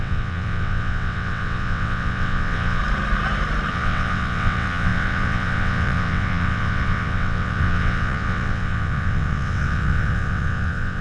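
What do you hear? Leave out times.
Four-wheel-drive engine running at low revs as the vehicle crawls through mud.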